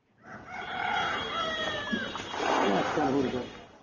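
A rooster crowing once, a single call of about three seconds that falls in pitch partway through.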